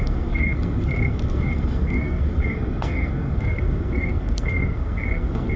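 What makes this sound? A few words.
cricket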